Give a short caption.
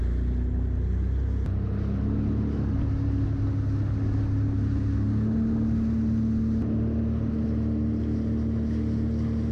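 Jet ski engine running at a steady pitch.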